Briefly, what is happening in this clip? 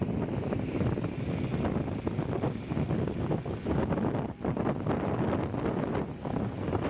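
Wind buffeting the microphone of a camera on a motorcycle riding at speed: a loud, unsteady rush with gusts, over road and engine noise.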